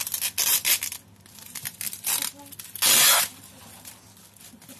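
Packing tape being peeled and ripped off an inflatable air-column plastic wrap, with the plastic rustling and rubbing under the hands. There are several short rips, and the loudest, about half a second long, comes about three seconds in.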